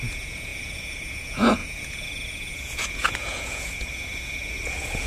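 Night insects, crickets among them, chirring steadily in several high, unbroken tones, with one short voice-like sound about one and a half seconds in.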